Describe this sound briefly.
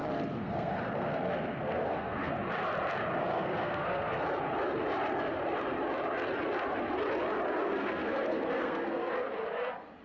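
Eurofighter Typhoon's twin Eurojet EJ200 turbofans running loud and steady through a display manoeuvre, with tones sliding in pitch as the jet moves.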